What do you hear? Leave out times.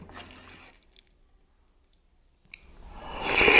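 Close-up eating sounds of spaghetti bolognese: chewing.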